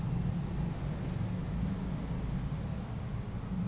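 Steady low rumble and hum of background noise, with no distinct events.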